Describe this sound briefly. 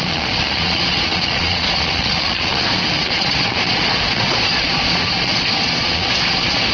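Ol49 steam locomotive standing in steam, hissing steadily, with scattered sharp metallic clanks and knocks.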